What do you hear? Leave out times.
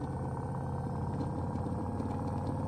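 Hoverboard hub motor spinning free on a brushless ESC at overvoltage (up to about 82 V input): a steady electric hum and whine that rises slightly in pitch as the speed climbs to about 1,270 rpm.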